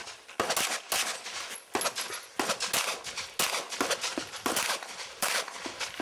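A string of about a dozen pistol shots fired rapidly, many in quick pairs with short pauses between groups.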